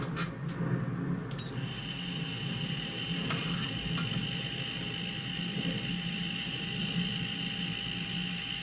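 Metal toggle switch on a Boeing stall warning module's front panel clicking as it is worked, with the sharpest click about one and a half seconds in. After that click a steady high-pitched electrical whine sets in over a low hum.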